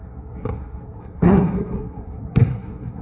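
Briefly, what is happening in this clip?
Basketball bouncing on an outdoor hard court, in irregular single bounces and short runs of dribbles. Three louder impacts ring briefly as shots strike the hoop.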